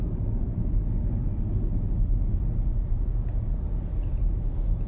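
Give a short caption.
Steady low road and engine rumble of a car cruising at highway speed, heard from inside the cabin. A few brief clicks break through.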